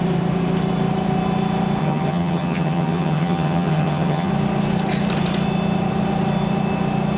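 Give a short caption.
Detroit Diesel 6V92TA two-stroke V6 diesel of a 1994 New Flyer D40 transit bus, running under way and heard from inside the cabin.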